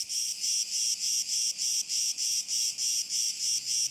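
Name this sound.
cicada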